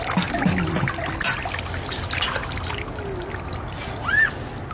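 Water trickling and being poured, fading away over the first second or so, with a few sharp knocks early on. A brief rising-and-falling squeak sounds about four seconds in.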